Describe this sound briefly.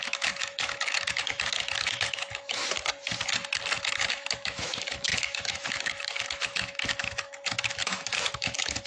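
Continuous fast typing on a Razer computer keyboard: a dense, unbroken run of key clicks and clacks, with a faint steady tone underneath.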